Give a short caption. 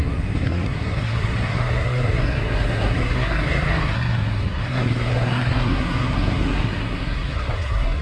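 1937 AJS 990cc V-twin motorcycle running along the road with its sidecar, heard from the sidecar.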